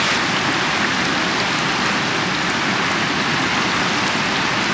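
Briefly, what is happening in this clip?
Steady rush of a flowing stream, an even hiss of running water with no breaks.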